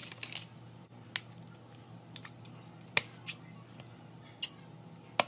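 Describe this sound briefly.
Slime being handled in a glass bowl.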